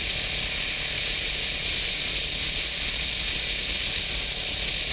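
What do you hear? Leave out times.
Kawasaki Versys 650 parallel-twin motorcycle at steady highway cruising speed: constant wind rush over the rider and microphone with the engine running underneath, picked up by a GoPro.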